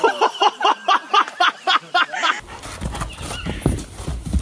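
A quick, even run of short vocal cries, about five a second, that stops suddenly about two and a half seconds in. Then a horse's hooves thud on a dirt arena, with wind rumbling on the microphone.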